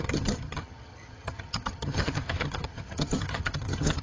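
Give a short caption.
Typing on a computer keyboard.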